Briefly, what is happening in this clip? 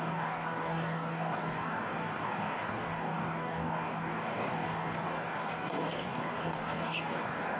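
Tennis ball struck by a racket.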